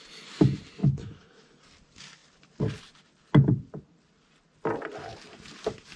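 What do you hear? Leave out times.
Irregular metal clunks, knocks and scrapes as a heavy hydraulic drive motor of a Bobcat skid steer is handled and guided into its mounting housing.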